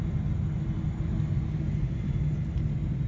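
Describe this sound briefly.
Steady cabin noise of a jet airliner on approach: an even, low rumble of engines and airflow heard through the fuselage, with a faint steady hum above it.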